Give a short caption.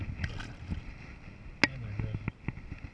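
Handling noise from a spinning rod and reel in a bass boat as a small bass goes back over the side.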